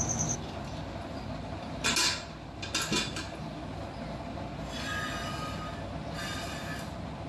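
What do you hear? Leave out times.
Water buffalo being milked by hand into an empty steel bucket.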